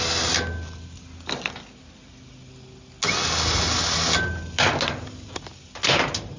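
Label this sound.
electric winch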